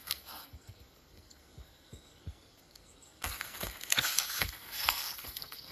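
Footsteps on a forest floor of pine needles and twigs, sparse at first, then quicker and louder about halfway through.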